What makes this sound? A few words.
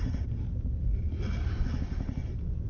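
fishing reel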